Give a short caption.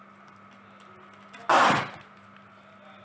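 Plastic cling film crackling as it is pulled from the roll and stretched.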